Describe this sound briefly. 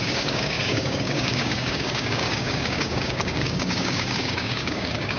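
Industrial shredder crushing material: a dense, steady crackling and crunching with a low rumble underneath.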